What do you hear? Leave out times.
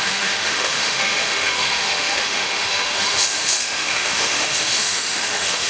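Freight train cars rolling past close by: steel wheels rumbling and clacking over the rail joints, with a thin high squeal running over it.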